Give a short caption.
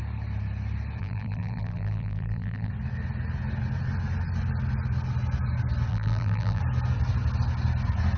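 Customised classic American muscle cars' engines running with a deep, steady rumble.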